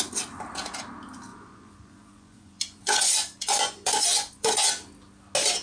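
A spoon scraping and knocking against a pan as the last of the fried lardons are spooned out over the dish: a couple of knocks at the start, then a run of about eight quick scrapes and knocks from about two and a half seconds in.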